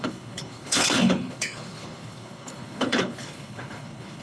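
Metal bungeoppang molds and utensils clanking: three loud clanks about two seconds apart, with lighter clicks and taps between.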